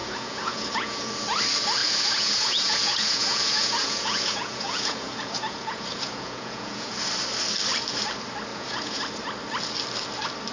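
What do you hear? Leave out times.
Guinea pigs wheeking with short rising squeals, over rustling and crackling in bursts from a plastic grocery bag being wrinkled and from their scurrying in wood-shavings bedding.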